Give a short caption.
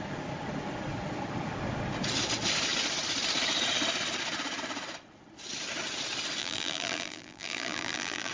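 A large wood lathe turning a big red hardwood blank while a long hand-held turning tool cuts it.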